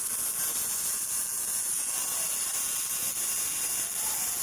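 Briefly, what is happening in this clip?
Pen-style electric tattoo machine buzzing steadily as its needle lines skin.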